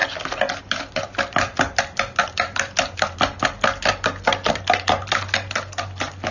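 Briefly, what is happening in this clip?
Eggs, sugar and oil being beaten by hand in a bowl.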